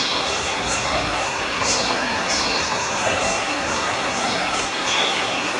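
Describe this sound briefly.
Tropical forest ambience: birds chirping in short, quick downward notes over a steady high-pitched insect whine.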